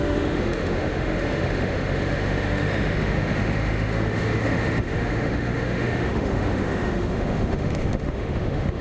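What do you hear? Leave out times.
Honda CB 300R's single-cylinder engine running steadily at road speed, heard from the rider's seat.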